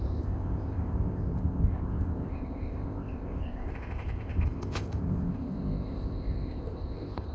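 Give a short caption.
Wetland ambience: birds calling now and then over a steady low wind rumble, with a thin high whine that comes and goes.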